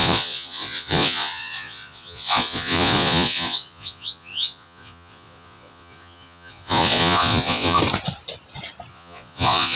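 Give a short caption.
Junglefowl beating its wings in several short bouts of flapping, separated by pauses.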